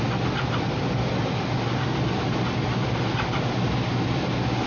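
Steady low machine hum, with a few faint metal clicks from a lever-operated sheet-metal shrinker-stretcher as a strip of steel is worked in it.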